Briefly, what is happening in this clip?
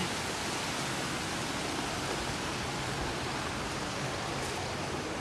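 Waterfall water rushing.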